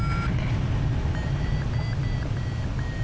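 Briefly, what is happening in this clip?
Paragliding variometer beeping.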